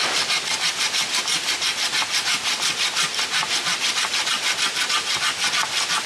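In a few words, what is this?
saw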